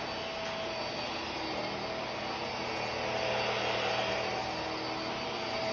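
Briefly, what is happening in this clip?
Hart Pet Grade upright vacuum cleaner running as it is pushed over an area rug: a steady motor rush with a thin steady whine.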